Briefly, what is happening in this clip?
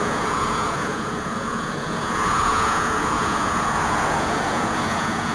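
Jet aircraft engine running overhead.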